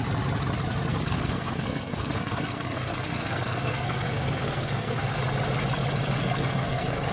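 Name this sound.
diesel locomotive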